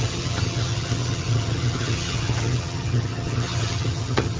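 Stovetop cooking noise: a large pot of water at a rolling boil and food being stirred with a wooden spoon in an open pressure cooker, over a steady low hum. A light knock of the spoon against the pan comes near the end.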